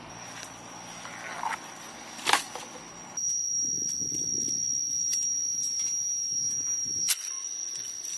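A steady, high-pitched insect drone starts suddenly about three seconds in and holds, with a few sharp clicks, the loudest about two seconds in.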